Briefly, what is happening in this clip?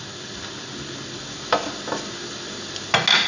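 Shrimp and vegetables sizzling faintly in a stainless steel frying pan while a wooden spatula stirs them.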